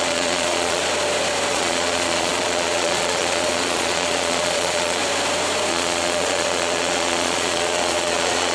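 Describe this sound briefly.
Oscillating fan orchard sprayer at work: a steady, loud drone of the machine's engine and fans with a rush of air, carrying one slightly wavering hum.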